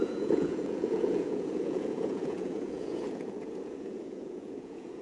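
Steady low rushing noise of riding along a road, wind and wheel rumble, slowly easing toward the end.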